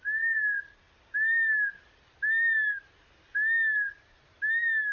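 Gray hawk calling: a series of clear whistled notes, each rising slightly then falling away, repeated about once a second, five in all.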